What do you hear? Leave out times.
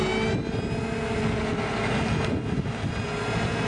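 Tractor engine under load driving a Rolmex KR520 reach mower's hydraulic flail head through grass: a loud, dense running noise with engine tones that shift in pitch. The sound changes abruptly a few times.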